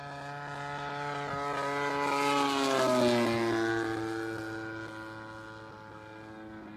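Desert Aircraft DA-60 single-cylinder two-stroke gas engine and propeller of a 91-inch radio-control Extra aerobatic plane at wide-open throttle on a low pass. The engine note grows louder as the plane approaches, peaks a little over two and a half seconds in, then drops in pitch and fades as it flies away.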